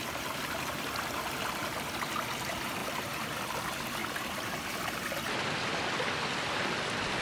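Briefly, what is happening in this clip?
Small shallow stream running over rocks: a steady rush of flowing water that shifts in tone a few times.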